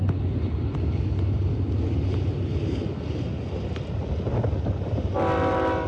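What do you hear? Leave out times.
Approaching diesel freight train on the BNSF line.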